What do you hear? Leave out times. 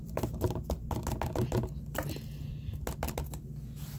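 Paper cut-out puppets and cardboard being handled.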